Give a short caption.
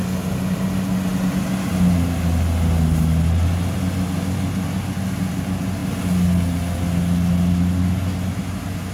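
An engine running steadily.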